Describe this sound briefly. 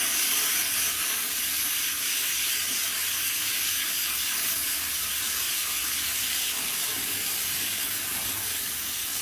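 Cut 40 inverter plasma cutter's arc cutting through metal plate: a loud, steady hiss that starts abruptly as the torch fires and holds evenly while the cut runs.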